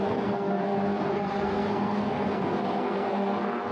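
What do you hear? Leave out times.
Several Caterham Seven race cars' four-cylinder engines running hard at racing speed. The engines overlap, their pitch rising and falling as the cars accelerate, shift and pass by.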